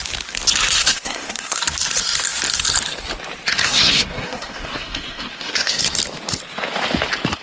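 Footsteps pushing through dense heather, gorse and long grass: irregular rustling and crunching as stems brush and snap against the walker and the camera.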